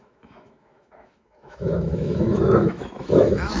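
Great Danes growling in rough play while wrestling face to face. The loud growls start just before two seconds in, after a near-quiet first part.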